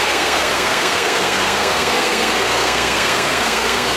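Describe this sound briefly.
Inside the lower deck of an Alexander Dennis Enviro 400 double-decker bus under way: the air conditioning's steady rushing hiss, over the low drone of the diesel engine, which shifts in pitch several times.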